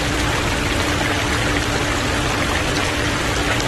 Nangang District, Taipei - In the park
Fountains and motor noise, Rode NT4+Zoom H4n